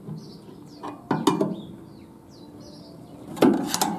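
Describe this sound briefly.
Screwdriver clinking against a steel turnbuckle as it is levered round to tighten a camper tie-down. Four or so separate metal clicks and clanks.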